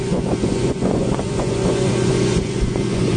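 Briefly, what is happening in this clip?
Speedboat engine running steadily at cruising speed, a constant droning hum, with wind rushing past the microphone.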